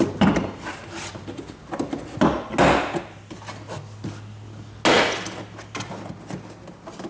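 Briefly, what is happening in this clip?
Honda Odyssey's plastic rear quarter trim panel being pulled off its retaining clips: irregular sharp snaps and knocks as the clips pop loose from the body, a dozen or so spread over the stretch.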